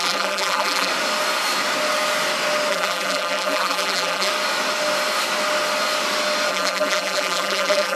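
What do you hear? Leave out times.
Bissell SpotClean Pro portable carpet cleaner running: a steady suction rush with a constant whine as its hand tool sprays and vacuums a fabric headrest.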